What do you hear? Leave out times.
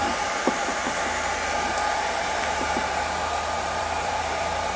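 Handheld hair dryer switched on and blowing steadily, a rushing airflow with a motor whine.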